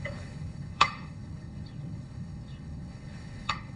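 Two short, light clicks of kitchenware being handled, a sharper one about half a second in and a fainter one near the end, over quiet room tone.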